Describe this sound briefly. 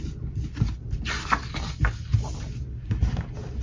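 Paper handling on a desk: a sticker rubbed and smoothed down onto a planner page.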